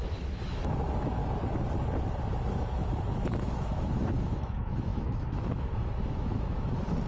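Steady wind rumble buffeting the microphone of a camera mounted on a road bike ridden at speed. The noise changes character slightly about half a second in.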